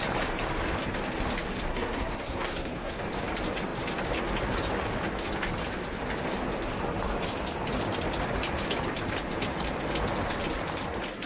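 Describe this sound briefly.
Rain falling steadily, a dense hiss of drops pattering on surfaces.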